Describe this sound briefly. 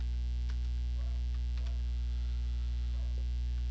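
Steady electrical mains hum on the recording, loud and constant.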